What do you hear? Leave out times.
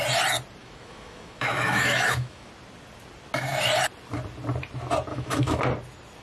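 Steel knife blade drawn down the flat faces of the dark medium-grit ceramic stones of a Spyderco Sharpmaker.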